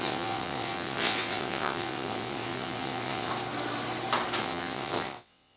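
An electric motor running steadily at a constant pitch, with a few clicks and rattles, then stopping abruptly near the end.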